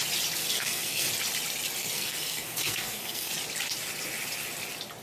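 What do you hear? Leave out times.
Water running from a kitchen tap and splashing over a whole fish being rinsed on a wooden cutting board.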